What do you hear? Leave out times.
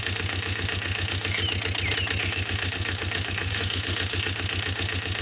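Small birds chirping and twittering.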